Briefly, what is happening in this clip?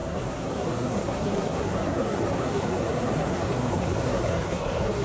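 Ocean surf: a steady rushing wash of breaking waves.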